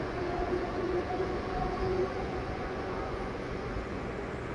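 Mumbai suburban EMU local train pulling out along the platform: a continuous rumble of the coaches and wheels with a faint motor whine that rises slightly, as the last coach goes by.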